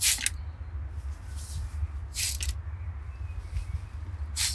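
Three short squirts from a hand trigger spray bottle, about two seconds apart, spraying liquid onto the gas cartridge and regulator connections to check them for leaks.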